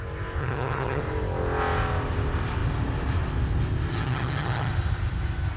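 Jet airliner passing close by: its engine whine slides down in pitch as it goes past over a heavy, steady low rumble, loudest about two seconds in and easing off toward the end.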